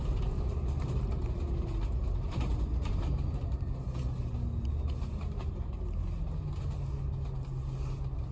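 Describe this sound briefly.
Diesel bus engine and drivetrain heard from inside the cabin while under way: a low rumble under a whine that rises, holds and falls in steps as the bus changes speed.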